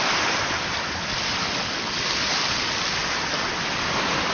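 Small waves washing on a sandy shore, an even steady hiss, with wind on the microphone.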